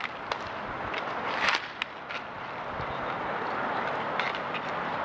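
Inline skate wheels rolling and scraping on a roller hockey rink floor during play, with several sharp clacks of sticks and puck at irregular moments, a quick cluster of them just under two seconds in.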